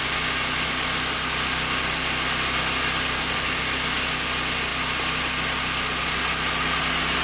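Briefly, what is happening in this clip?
Band sawmill powered by a Honda GX390 single-cylinder petrol engine, running steadily while its band blade saws lengthwise through a log.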